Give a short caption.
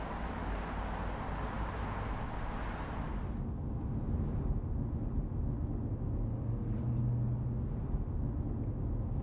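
Low, steady engine and road drone inside the cabin of a 2017 Audi S4 cruising in town at about 50 km/h in Drive, its 3.0-litre turbocharged V6 humming.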